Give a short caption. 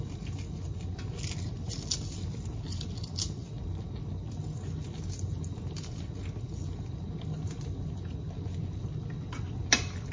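Crisp cooked bacon crumbled by hand into a skillet of pasta, with faint scattered crunching and crackling over a steady low hum.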